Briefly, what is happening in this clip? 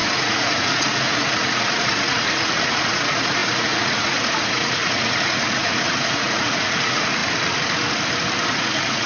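Tractor engine running steadily under load while pulling a mounted plough through stubble.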